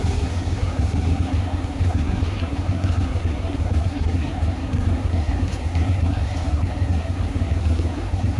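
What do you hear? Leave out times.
Small boat's motor idling steadily.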